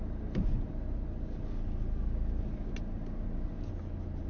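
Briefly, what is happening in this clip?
2014 Renault Trafic's 1.6 dCi diesel engine idling steadily.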